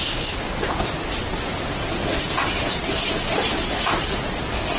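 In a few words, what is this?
paintbrush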